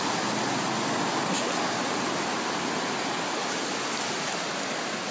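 Ocean surf breaking and washing up the beach: a steady, even rush that swells a little in the first couple of seconds and eases off slowly.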